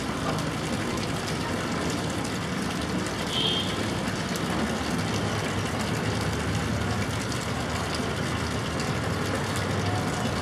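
Steady outdoor background noise, mostly a low rumble like distant traffic. A single short, high chirp comes about three seconds in.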